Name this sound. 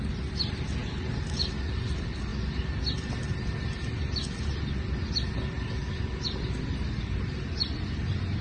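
bird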